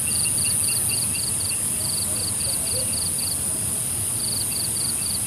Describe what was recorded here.
Sound of insects, Frogs chirping, Dog chirping, Zoom H2n MS+XY